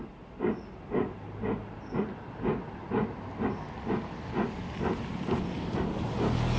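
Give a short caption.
Ivatt 2MT steam locomotive working a train.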